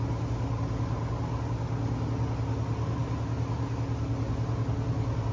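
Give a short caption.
Motorboat engine running steadily under way, a low even hum, with the rush of water from the wake.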